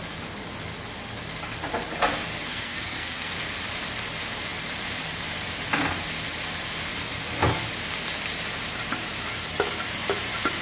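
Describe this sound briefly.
Oil sizzling steadily in a metal kadai as onions and bean sprouts fry, with a few short knocks of a spatula and utensils against the pan.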